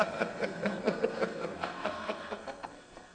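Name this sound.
audience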